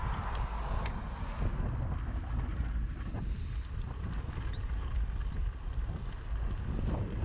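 Wind buffeting the microphone of a camera on a moving bicycle: a steady low rumble, with a single sharp click about half a second in.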